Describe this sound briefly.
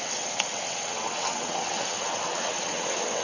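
Steady high-pitched drone of insects in the trees.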